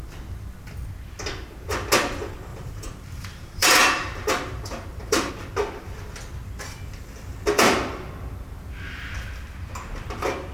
Buje, Croatia - old lady knitting by the window
quiet times around stony village, short conversation between neighbors, doors, keys, crickets ...